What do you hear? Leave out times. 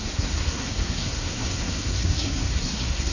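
Steady outdoor noise: an even hiss with many faint, scattered ticks.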